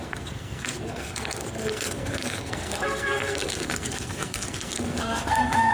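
Chickens clucking in the background, with a louder pitched call near the end, over crackling clicks from a banana leaf being torn and unrolled by hand.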